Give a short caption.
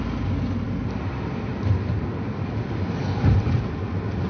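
Car driving on a paved road, heard from inside: a steady low rumble of engine and tyres.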